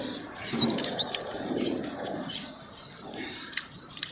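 Birds chirping, mostly in the first second or so, over close clicks and smacks of people chewing grilled chicken.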